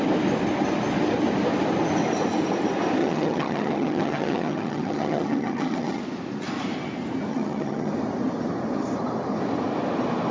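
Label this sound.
subway train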